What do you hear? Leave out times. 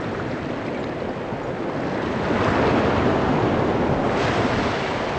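Rushing wind-and-water noise on open water.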